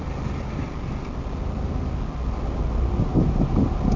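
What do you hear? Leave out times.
Car engine running with a steady low rumble as the car drives, heard from inside the cabin.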